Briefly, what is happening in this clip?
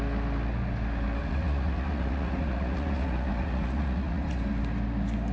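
Mini excavator's diesel engine running steadily.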